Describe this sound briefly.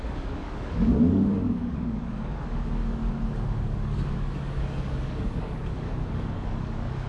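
City street traffic: a steady rumble of passing vehicles.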